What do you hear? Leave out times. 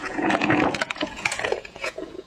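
Ice dusted with matcha powder being bitten and chewed, a rapid, irregular crunching, with a metal spoon scraping ice from a glass bowl between bites.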